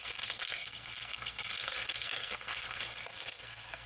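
Candy wrapper crinkling as it is handled and opened: a dense, irregular run of crackles.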